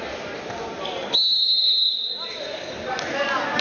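Gymnasium crowd chatter and shouting around a wrestling mat, cut by a single high, steady whistle blast of about a second, a little over a second in. A few sharp knocks follow near the end.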